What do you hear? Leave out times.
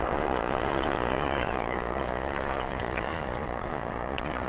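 Steady wind and choppy water noise.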